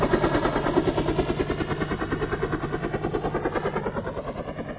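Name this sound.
helicopter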